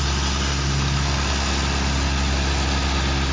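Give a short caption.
Diesel multiple-unit railcar train running on its engines as it passes and pulls away.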